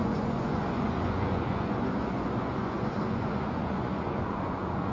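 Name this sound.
traffic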